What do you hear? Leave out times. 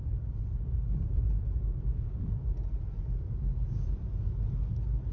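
Steady low rumble of a car driving over a rough, stony road.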